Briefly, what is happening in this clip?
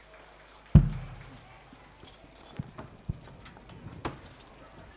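Handling noise from the performers rising with their instruments.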